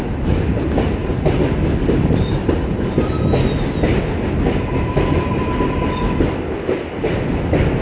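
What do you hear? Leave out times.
New York City Subway 7 train running, heard on board: steady rumble with the wheels clattering over the rails. A faint high squeal comes and goes several times.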